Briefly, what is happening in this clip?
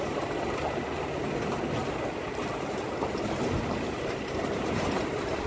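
Steady running noise of a vehicle driving on a rough unpaved track.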